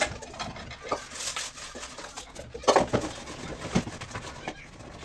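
Dishes and pans clattering in a kitchen sink during washing up: several sharp knocks, the loudest just after the start and about three and four seconds in.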